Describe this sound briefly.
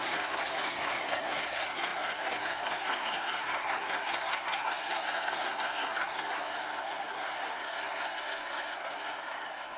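OSE A.351 class Alsthom diesel locomotive running close by as it moves with a train of wagons, with steady wheel-on-rail noise.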